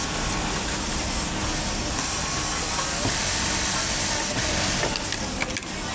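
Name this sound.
sewing machine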